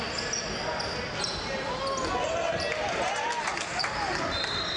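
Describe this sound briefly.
Indoor basketball game in a large gym: the ball dribbling on the hardwood court, sneakers squeaking, and players and spectators calling out, echoing in the hall.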